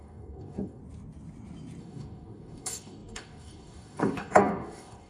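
Metal parts and tools clinking and knocking while a tank gearbox's brake assembly is being fitted: scattered light clinks, a sharp click about three seconds in and two louder knocks near the end.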